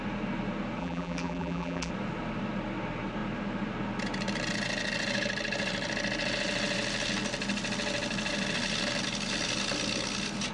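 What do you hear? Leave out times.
Midi wood lathe running with a bowl gouge cutting the inside of a spinning black walnut bowl: a steady hum under a scraping hiss from the cut.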